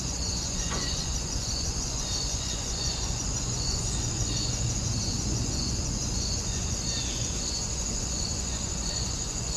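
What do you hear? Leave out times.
Insects chirping in a steady chorus.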